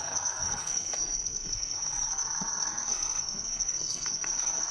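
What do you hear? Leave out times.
Crickets chirring in a continuous high-pitched trill.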